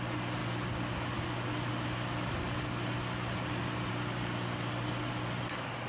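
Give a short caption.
Lakewood Country Aire 20-inch two-speed window fan running on high: a steady motor hum over a rush of air from the blades.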